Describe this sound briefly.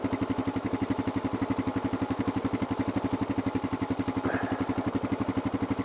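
Quad (ATV) engine running steadily while driving, a constant pulsing drone.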